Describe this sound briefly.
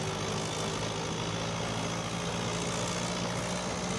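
Romanian farm tractor's diesel engine running steadily under way, heard close beside its upright exhaust pipe, over road and wind noise.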